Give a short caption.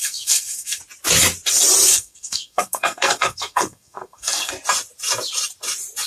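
Hands fitting parts onto the clutch side of a Taiga 214 chainsaw: a string of small clicks, knocks and scrapes of plastic and metal parts.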